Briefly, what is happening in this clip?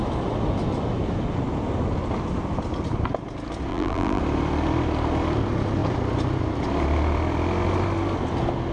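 Honda trail bike engine running under way on a rough dirt track, its revs rising and falling.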